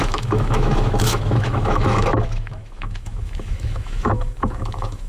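Motorcycle engine running steadily, with metallic clatter and a few sharp knocks over it in the second half, as the fallen bike's kickstand is worked free of the fencing.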